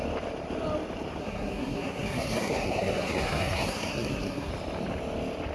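Motorcycle ride heard from the passenger seat: the engine running steadily under heavy road and wind noise, with other motorcycles passing in traffic.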